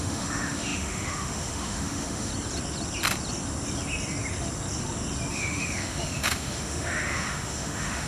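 Outdoor natural ambience: steady high-pitched insect trilling with scattered short bird calls, and two sharp clicks about three seconds apart.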